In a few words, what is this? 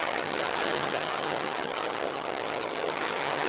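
water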